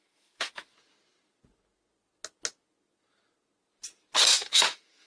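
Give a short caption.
Worker Seagull spring-powered foam dart blaster, fitted with a 210 mm barrel and 250 mm spring, being primed and fired repeatedly.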